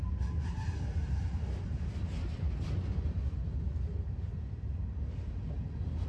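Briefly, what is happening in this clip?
Freight train cars rolling past at close range: a steady, loud low rumble of wheels and cars on the track.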